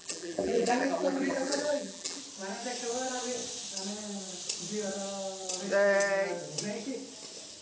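Green capsicum strips stir-frying in a metal kadai: oil sizzling, with a flat metal spatula scraping and clicking against the pan. A person's voice, louder than the frying, talks over it for most of the time.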